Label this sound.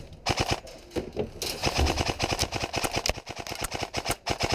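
airsoft gun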